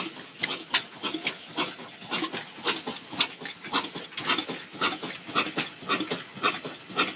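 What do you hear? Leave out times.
Old Ruston Hornsby stationary diesel engine running at slow speed.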